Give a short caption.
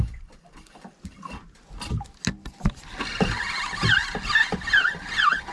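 A few handling clicks and knocks.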